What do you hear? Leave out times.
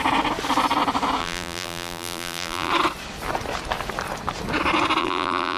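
Dinosaur calls from a film soundtrack, pitched and pulsing.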